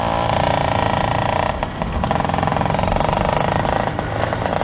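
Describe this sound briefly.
The small two-stroke engine of a 1980 Vespa 50 Special scooter running steadily, with wind noise on the microphone.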